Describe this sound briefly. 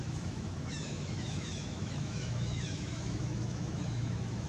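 Steady low rumble of wind noise on the microphone.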